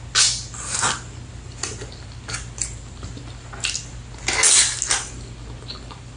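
A person biting and chewing food held in the fingers, close to the microphone: a string of about eight short mouth and eating noises, the loudest a little before five seconds in.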